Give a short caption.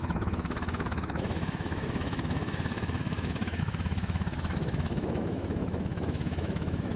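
Tracked armoured ambulance's engine running with a steady low rumble.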